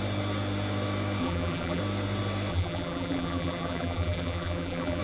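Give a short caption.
Steady low electrical hum with a faint buzz above it, unchanging, with no separate knocks or stitching rhythm standing out.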